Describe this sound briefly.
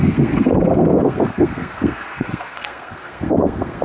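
Gusty wind buffeting the camera's microphone in loud, irregular rushes with short lulls between them.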